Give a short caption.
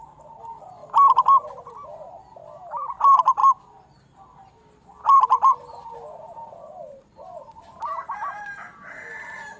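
Zebra dove (perkutut) cooing vigorously.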